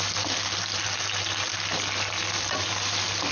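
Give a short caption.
Sliced onions sizzling in olive oil in a frying pan while a wooden spoon stirs and turns them. The spoon knocks against the pan several times.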